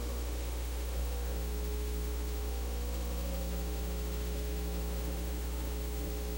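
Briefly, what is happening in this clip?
Steady electrical mains hum, a low buzz with many even overtones over a faint hiss of static, unchanging throughout.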